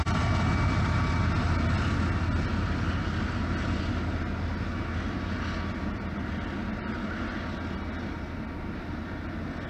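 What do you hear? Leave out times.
CN diesel freight train passing: locomotive engine and rolling rail cars make a steady heavy rumble.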